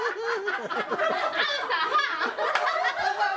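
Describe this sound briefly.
Several people laughing together, their voices overlapping in quick bursts of laughter.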